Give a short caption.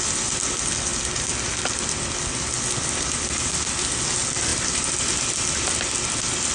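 Oil faintly sizzling on a hot Blackstone flat-top griddle as shrimp gyoza are set down in it one by one, with a few small scattered pops.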